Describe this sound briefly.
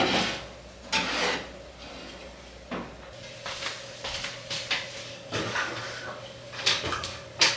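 Scattered light knocks and clatter of metal loaf pans and a cloth towel being handled in a kitchen.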